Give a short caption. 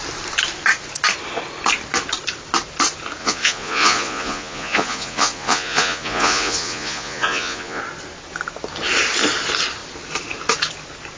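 A metal spoon clinking and scraping against a metal plate, over and over at an irregular pace, while rice is eaten, with some chewing in between.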